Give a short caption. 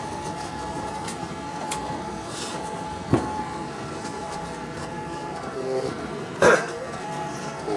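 Jet airliner cabin noise on the landing rollout.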